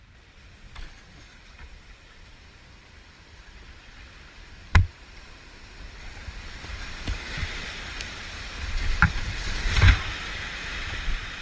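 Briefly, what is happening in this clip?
Rushing whitewater of a steep rocky river rapid heard from a kayak running it.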